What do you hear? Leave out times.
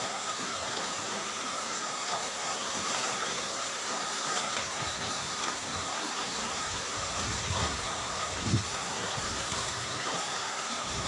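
Steady rushing of shallow water flowing over rocks in a stream.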